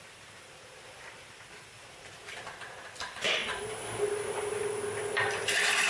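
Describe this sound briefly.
Gouge roughing out a spinning ash bowl blank on a wood lathe: two long spells of loud, rough, chattering cutting over a steady motor hum.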